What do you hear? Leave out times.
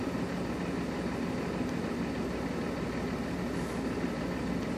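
Semi-truck diesel engines idling with a steady rumble, the sound unchanging throughout.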